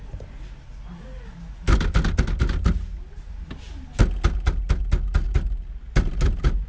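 Hands striking a Toyota Vios steering wheel to knock it loose from the steering shaft splines, with the centre nut slackened but left on. Three quick flurries of sharp knocks: about one and a half seconds in, about four seconds in, and near the end.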